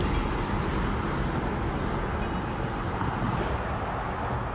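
Steady low rumbling background noise, with one sharp click just after the start.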